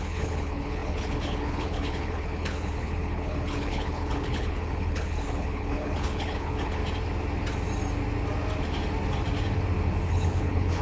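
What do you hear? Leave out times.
Round-bale wrapper running steadily as it turns a bale of silage and winds white stretch film around it, over the steady drone of the engine driving it.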